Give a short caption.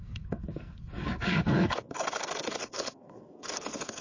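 Bamboo being worked with a machete and knife.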